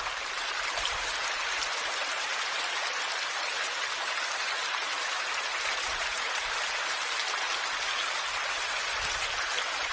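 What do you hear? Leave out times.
Small stream spilling over mossy rocks into a pool, a steady rush of running water.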